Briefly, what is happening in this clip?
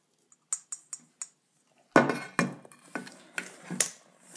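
Stainless steel mixing bowl being stirred, knocked and tipped: irregular clattering knocks and scrapes with short pauses in between.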